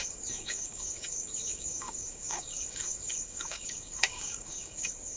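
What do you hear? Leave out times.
Insects trilling in a steady high pulsing drone, with a few sharp clicks and taps scattered over it.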